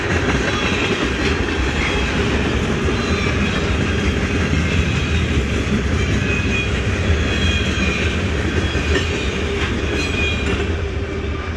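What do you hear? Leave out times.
Tank cars of a CSX freight train rolling past over the rails with a clickety-clack rumble and thin high-pitched squeals.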